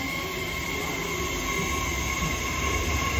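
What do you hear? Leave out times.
Train passing close by.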